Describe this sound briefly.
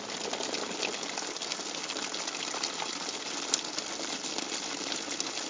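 Steady noisy hiss with scattered faint ticks, water- or rain-like in character.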